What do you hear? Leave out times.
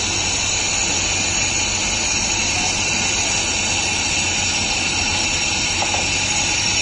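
Electric kharra (mava) mixing machine running steadily, its motor spinning the rotor in the drum as it churns a batch of areca nut and tobacco mix. It makes an even, unbroken whir with a low hum beneath.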